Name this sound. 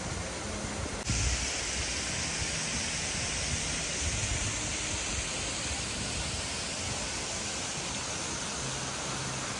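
noise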